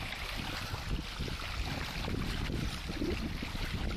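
Wind buffeting the microphone with an uneven low rumble, over a steady wash of small waves lapping at the shore.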